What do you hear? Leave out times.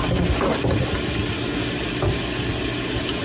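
Fries deep-frying in a pot of hot oil, a steady sizzle.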